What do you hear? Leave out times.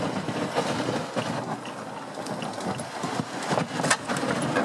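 MTT-136 rubber-tracked robotic carrier crawling over snow with towed sleds: a steady rumbling clatter of tracks and bumping sleds, with a few sharp knocks.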